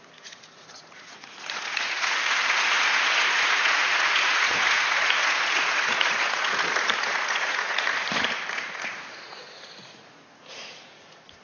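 Audience applauding: the clapping swells about one and a half seconds in, holds steady, then dies away in the last few seconds.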